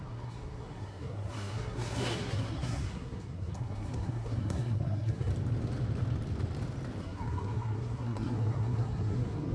köln, maybachstr. - under bridge, traffic
under bridge, workers, different kind of traffic on and below the brigde